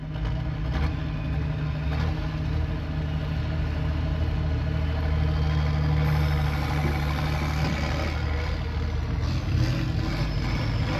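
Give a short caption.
Tractor engine running steadily, heard from inside a cab.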